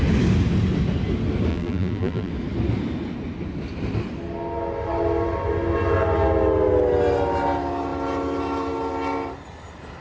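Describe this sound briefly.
Double-stack intermodal freight train rolling past: a steady rumble.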